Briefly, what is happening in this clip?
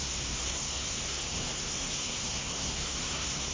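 Heavy tropical downpour falling on a lawn and trees, a steady even hiss that holds at the same strength throughout.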